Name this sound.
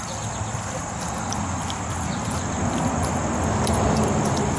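spatula stirring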